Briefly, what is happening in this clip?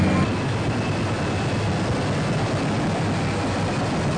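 Diesel engine of a crawler bulldozer running hard in the surf, with water sloshing around its tracks.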